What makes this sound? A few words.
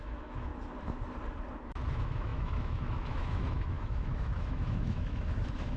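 bike tyres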